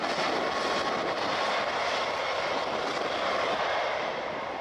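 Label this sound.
jet airliner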